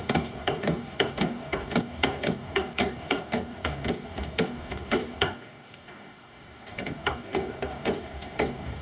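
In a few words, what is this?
bat roller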